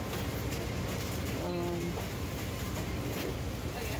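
Steady low rumble of shop background noise, with a short hummed voice sound about halfway through and a sharp click near the end.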